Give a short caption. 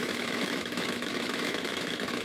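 Breville Sous Chef food processor running with its peeler disc, a golden beet tumbling and scraping against the spinning disc as it is peeled. The sound is loud and steady.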